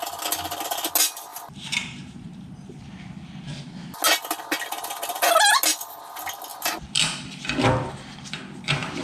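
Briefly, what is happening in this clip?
Intermittent metallic clinks, clanks and knocks as a fuel-pump sending unit's steel tubing, clamps and pump body are handled and worked apart with hand tools on a workbench.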